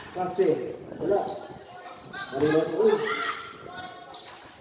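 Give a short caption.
Players and onlookers calling out on a basketball court, with a basketball bouncing.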